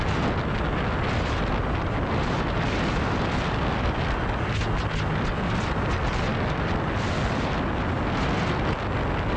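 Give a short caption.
Loud, steady wind noise buffeting the microphone of a camera on a Yamaha MT-07 motorcycle at road speed, with the bike's engine and road noise running underneath.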